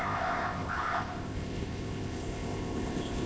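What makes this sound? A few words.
subway train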